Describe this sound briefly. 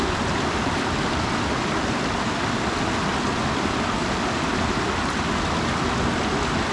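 River water rushing over rocks: a steady, even rush.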